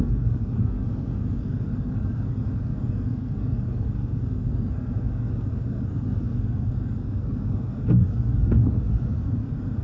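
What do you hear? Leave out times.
Steady low rumble of gusty wind and rain against a car, with the windshield wipers sweeping across the glass.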